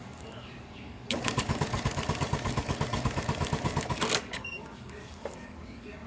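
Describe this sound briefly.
Juki LK-1900BN computer-controlled bar-tacking sewing machine sewing a 24-stitch tack through heavy drapery at about 500 stitches a minute.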